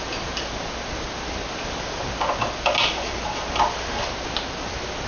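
A few light metallic clicks and taps as the magneto plate of a 1959 Evinrude Fastwin 18 hp outboard is worked loose and lifted off the crankcase, the sharpest click about three seconds in.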